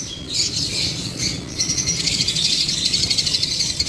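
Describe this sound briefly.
A colony of Fischer's lovebirds chattering together: a dense, continuous mix of shrill chirps and squeaks.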